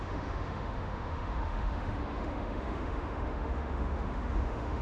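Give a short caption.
Steady rumble of road traffic from a nearby road bridge, as an even low roar with no breaks.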